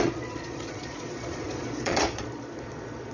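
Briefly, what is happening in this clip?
Hot desi ghee sizzling steadily with whole spices and garlic in a stainless steel pressure cooker.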